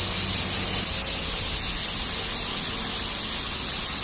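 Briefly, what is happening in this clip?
Summer cicada chorus: a steady, unbroken high-pitched buzz.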